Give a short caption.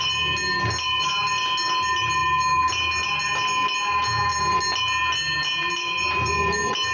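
Aarti bells ringing without a break over a fast, steady rhythmic beat while lamps are waved before the Ganesha idol.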